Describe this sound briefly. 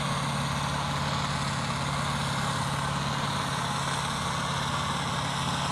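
Kirovets K-700-class tractor's diesel engine running steadily under heavy load as it drags a brake sled, with a high whine that slowly drops in pitch.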